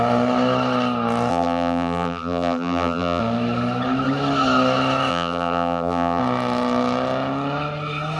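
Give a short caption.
Car engine held at high revs while the tires squeal and skid through continuous donuts on asphalt.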